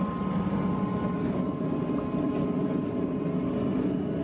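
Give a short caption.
Kiddie helicopter ride's drive machinery running as the ride turns: a steady low hum with a faint steady whine above it.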